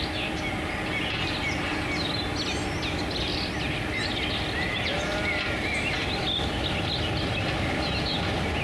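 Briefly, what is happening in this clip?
Many small birds chirping and trilling in a spring chorus over a faint steady engine hum from an approaching Class 33 diesel locomotive.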